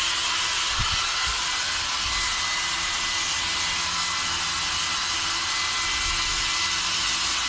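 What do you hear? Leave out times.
Handheld hair dryer running steadily, a constant airy hiss with a thin high whine, blowing on an animal's wet coat.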